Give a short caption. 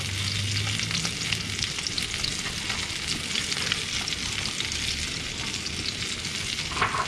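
Chunks of fish shallow-frying in hot oil in a pan: a steady sizzle full of small crackles and spits.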